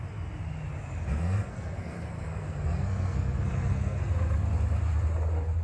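Race trucks' big turbo diesel engines running hard on track; the engine note climbs about a second in, and the sound grows louder from about three seconds in.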